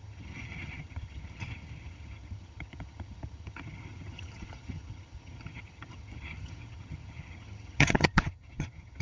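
A freshly caught brown trout is handled in a rubber landing net on the water, with faint drips and ticks. About seven and a half seconds in there is a short burst of loud knocks and splashing close to the microphone as the fish is lifted out of the net.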